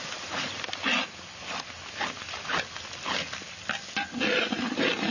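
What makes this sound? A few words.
wok stirring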